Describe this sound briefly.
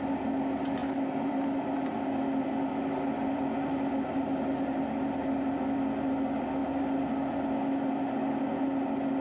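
Steady rushing roar of a lampworking bench torch's flame as it heats glass, with a constant low hum underneath.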